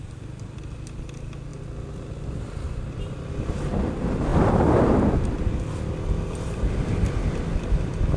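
Yamaha NMAX scooter's single-cylinder engine running at a steady cruise with wind noise, recorded while riding. About three and a half seconds in, a louder rushing noise swells for a second and a half, then fades back to the engine hum.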